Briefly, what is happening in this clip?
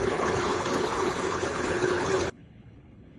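Vitamix blender running at speed, blending a fruit-and-kale smoothie.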